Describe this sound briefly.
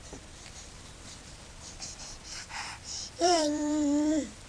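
Baby vocalizing: a few soft breathy sounds.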